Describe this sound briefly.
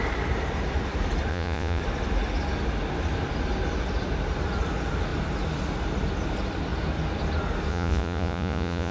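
Diesel-electric locomotive engine running, a deep steady rumble.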